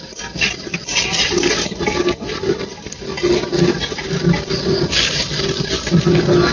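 Hot broth poured from a steel cup into a small plastic bag, then the thin plastic bag crinkling and rustling as it is twisted closed and the bagged portions are handled.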